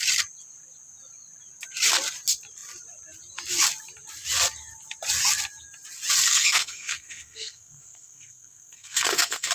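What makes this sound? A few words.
RC car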